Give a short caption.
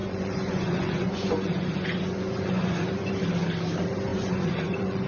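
Giken SA100 silent piler at work: its hydraulic power unit runs with a steady hum.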